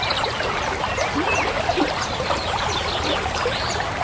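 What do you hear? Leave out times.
Steady trickle of running water, like a small stream.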